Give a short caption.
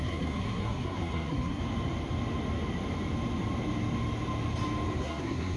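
Taiwan Railways EMU3000 electric multiple unit rolling slowly past, with wheel-on-rail rumble and a steady electric whine from its Hitachi SiC-VVVF traction equipment.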